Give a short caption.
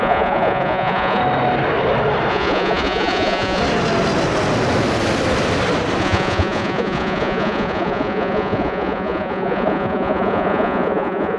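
Boeing 747-8's four GEnx turbofan engines on final approach, passing low overhead.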